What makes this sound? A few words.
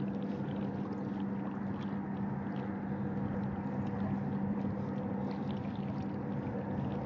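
motor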